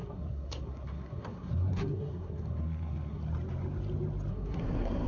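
A motor engine hums steadily at a low pitch, starting about one and a half seconds in, with a few faint clicks before it.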